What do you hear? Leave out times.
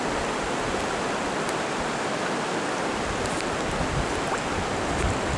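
Steady rushing of a flowing river.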